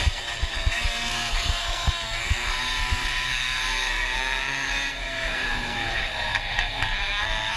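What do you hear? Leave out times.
Go-kart engine with a Stinger exhaust running hard around a track.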